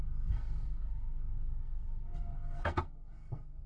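Steady low hum inside a stationary sleeper-train compartment. About three seconds in there is a sharp knock, after which the hum falls to a lower level, and a smaller click follows.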